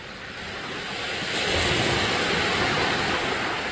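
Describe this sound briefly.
Sea waves washing in on a rocky shore.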